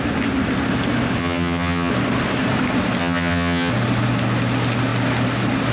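Steady low mechanical hum over a background of even noise, with a few faint clicks.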